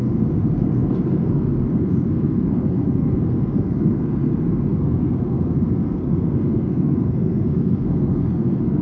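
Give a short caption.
Steady cabin noise inside a Boeing 737 airliner, with the engines and airflow making an even low rumble that does not change.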